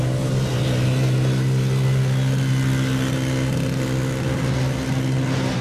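A 50cc mini quad's engine running loud at steady throttle, holding one pitch, then easing off near the end.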